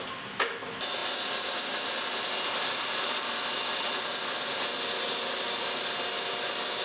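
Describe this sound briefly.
Electric kitchen blender blending chopped vegetables.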